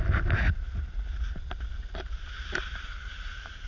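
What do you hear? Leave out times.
Skis sliding and scraping over snow with wind rumbling on the camera's microphone.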